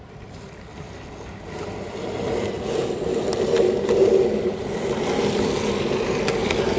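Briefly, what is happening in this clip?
N gauge model train running along its track, heard from a camera riding on the train.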